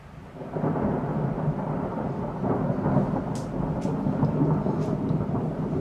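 Thunder rolling in suddenly about half a second in, a long low rumble that carries on to the end, over falling rain. A few sharp ticks come in the middle.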